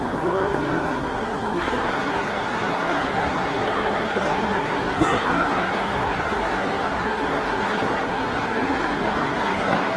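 Steady rushing of a shallow river running over rocks, with one short sharp click about four and a half seconds in.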